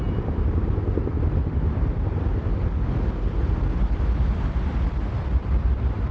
sat on embankment helicopter flies over london
London, UK, 16 May 2011